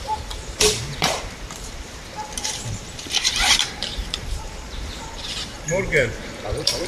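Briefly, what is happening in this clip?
Traditional bows being shot at a target.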